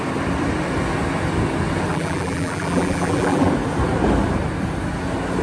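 Cat 6015B hydraulic mining excavator working under load as it loads a dump truck: a steady, loud engine-and-hydraulics noise.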